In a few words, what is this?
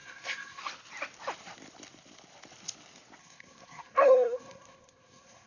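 beagle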